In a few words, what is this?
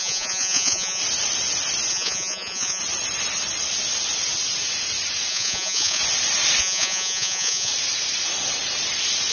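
steam cleaner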